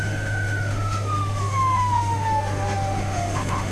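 Ambulance siren wailing: one slow cycle that holds high and then falls steadily in pitch, with a couple of short blips near the end. A steady low vehicle drone runs underneath.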